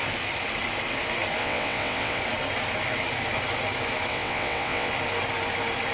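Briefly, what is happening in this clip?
Sawmill running steadily as its blade saws through a dense acacia wood log.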